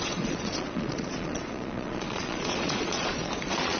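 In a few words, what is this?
plastic bag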